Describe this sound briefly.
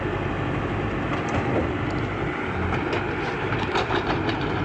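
Diesel engines of a crawler excavator and a tracked carrier running steadily.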